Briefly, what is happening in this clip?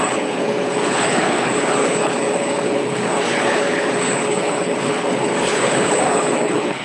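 Car-factory machinery noise.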